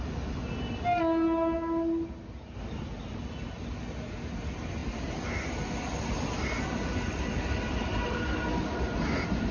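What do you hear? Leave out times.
LHB passenger coaches rolling past at speed, wheels knocking over rail joints with a clickety-clack.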